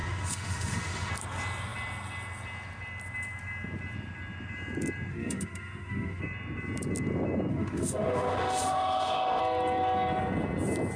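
A diesel locomotive approaches, its engine rumble building. About eight seconds in it sounds its multi-chime air horn, one blast of several notes at once lasting about two seconds.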